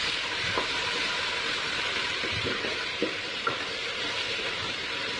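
Sliced onions and garlic paste sizzling in hot oil in an aluminium pressure cooker while being stirred with a wooden spoon. The spoon scrapes and knocks against the pan a few times.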